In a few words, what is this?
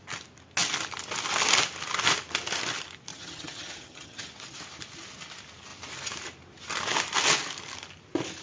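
plastic bag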